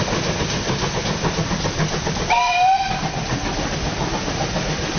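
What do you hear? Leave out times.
Steam train double-headed by USA class No. 65 and GWR 57XX pannier tank No. 7715 approaching, its sound growing steadily louder as it nears.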